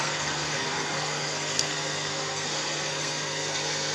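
A steady low electrical hum with faint hiss underneath: background noise on the line during a pause in the talk.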